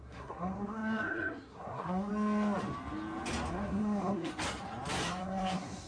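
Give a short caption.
Several cattle mooing over and over, their low calls overlapping one after another. A few sharp metallic clanks from the steel cattle crush and its gates cut in among the calls.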